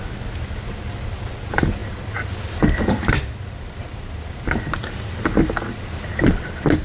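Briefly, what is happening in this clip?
Scattered handling noises.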